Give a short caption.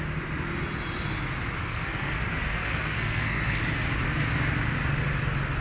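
Road traffic on a multi-lane divided road.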